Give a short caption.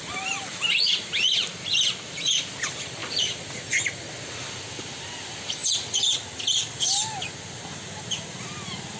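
Birds calling.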